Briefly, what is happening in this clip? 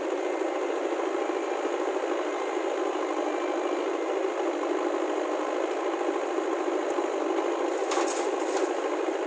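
Diesel engines running steadily as a JCB 3DX backhoe loader digs and swings mud into a tractor trolley.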